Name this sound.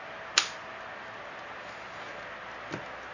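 tablet disassembly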